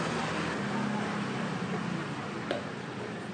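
Street-stall ambience: a steady wash of background noise with faint murmured voices, and a single light click a little under two and a half seconds in.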